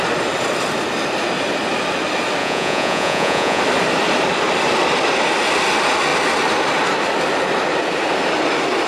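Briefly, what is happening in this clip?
Freight train of hooded wagons rolling past, a steady unbroken noise of steel wheels on the rails.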